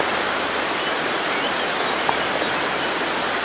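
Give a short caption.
Steady rushing of a nearby river.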